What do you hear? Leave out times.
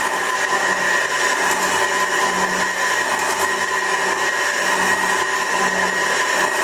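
A 24-inch Värnamo metal shaper running, its ram stroking back and forth as the cutting tool planes the face of a grinder tool rest.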